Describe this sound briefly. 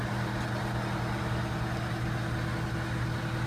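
Detroit Diesel engine of a 1997 Oshkosh T-3000 aircraft rescue fire truck idling steadily.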